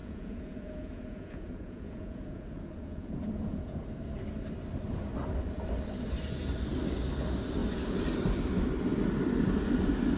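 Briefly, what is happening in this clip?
Electric tram passing close by on street track: a low rumble builds to a peak, with a few sharp clicks from the wheels on the rails.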